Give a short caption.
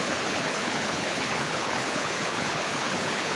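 Waterfall pouring and splashing down a rock face: a loud, steady rush of falling water.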